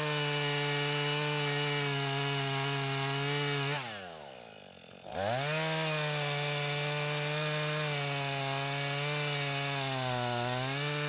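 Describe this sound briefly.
Two-stroke Jonsered chainsaw cutting through oak logs: three long full-throttle runs, the pitch sagging under load in the cut, with brief drops to idle between them.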